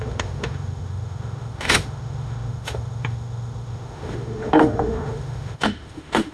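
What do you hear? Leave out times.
Rhythmic chopping.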